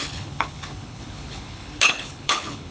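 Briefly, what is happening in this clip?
Hand hammer striking a red-hot steel axe head, forged from a tractor plough disc, on a small stake anvil.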